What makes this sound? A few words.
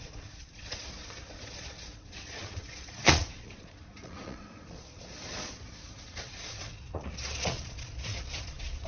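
bone saw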